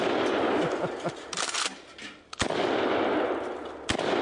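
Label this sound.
shotgun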